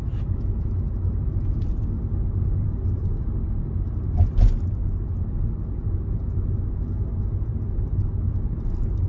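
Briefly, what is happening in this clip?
Steady low road and engine rumble heard inside a Kia Seltos cabin while driving.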